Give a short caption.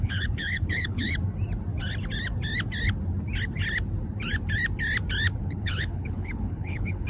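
Young budgerigar chicks chirping.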